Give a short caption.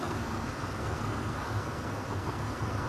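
Samba XXL light aircraft's engine and propeller running, heard inside the cockpit with wind noise, on the approach and landing.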